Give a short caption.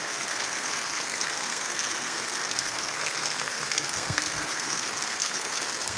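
Heavy rain falling steadily, an even hiss of drops on the ground and foliage.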